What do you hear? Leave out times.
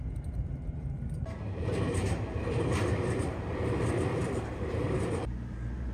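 Electric commuter train: a low rumble of the train running.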